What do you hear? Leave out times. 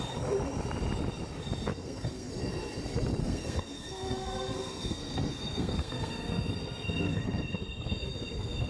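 Train wheels squealing steadily against the rails as the carriages take a long curve. Under the squeal runs the rumble of the wheels on the track and the hauling diesel locomotive.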